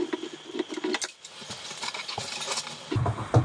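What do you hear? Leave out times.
A hand splashing in shallow standing water on a shower floor, with repeated small clicks and knocks as it works a test plug loose in the drain.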